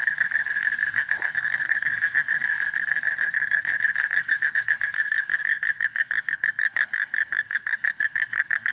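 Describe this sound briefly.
Frogs calling in a rapid pulsed trill.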